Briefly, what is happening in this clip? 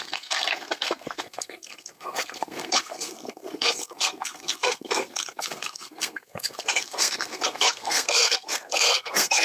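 Close-miked eating sounds: chewing and slurping a mouthful of spicy red noodles, with a fork scraping and clicking against the tray.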